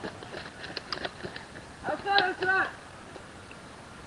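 Quick, irregular light taps and clicks of a catcher's footwork as he comes out of his crouch to throw. A short spoken word follows about two seconds in.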